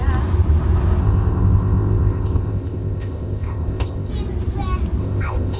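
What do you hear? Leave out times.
Diesel engine and running noise of a Leyland Leopard PSU3R coach on the move, heard from inside the passenger saloon as a steady low rumble.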